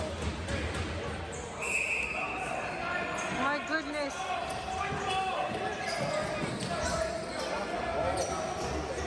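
Box lacrosse play echoing in an indoor arena: repeated knocks of the hard rubber ball and sticks against the floor and boards, with players calling out. A brief high steady tone sounds about one and a half seconds in.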